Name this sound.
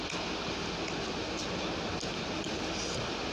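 hand mixing food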